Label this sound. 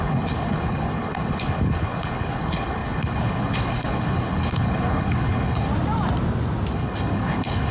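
ball game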